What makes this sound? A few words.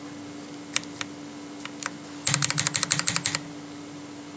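keyboard switches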